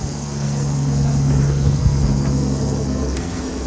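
A steady low mechanical hum, like an engine running, that grows louder through the middle and eases off near the end.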